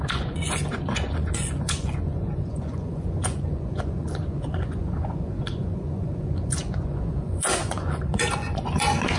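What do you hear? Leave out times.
Close-miked chewing of a mouthful of spicy noodles, with scattered wet mouth clicks and smacks.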